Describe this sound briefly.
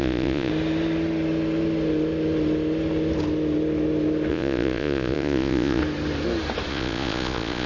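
A pickup truck driving at road speed, heard from inside the cab: a steady engine drone over road and wind noise.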